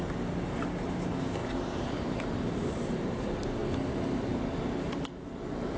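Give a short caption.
Steady mechanical drone of a container gantry crane's machinery running during a heavy lift, with several steady low hums in it.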